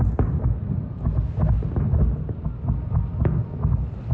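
Aerial fireworks shells bursting in a rapid barrage of booms and cracks, several a second.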